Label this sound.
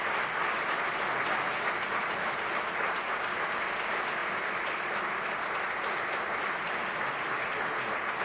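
applause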